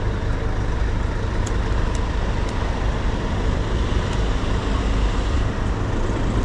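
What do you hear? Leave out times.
City road traffic at an intersection: a steady low rumble of cars passing and idling.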